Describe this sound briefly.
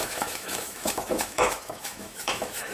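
A knife stirring sticky sourdough dough in a glass measuring jug, clinking and scraping against the glass in irregular strokes.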